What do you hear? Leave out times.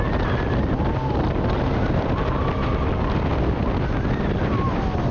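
Jet boat running at speed on the river: a steady rush of engine, water jet and spray, with heavy wind buffeting the microphone.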